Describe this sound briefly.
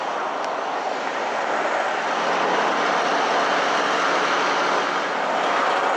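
Semi-truck diesel engines running, a steady loud noise with no break.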